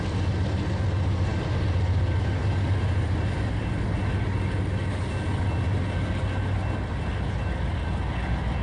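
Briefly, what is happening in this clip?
Freight train cars rolling past on the rails: a steady rumble and rattle.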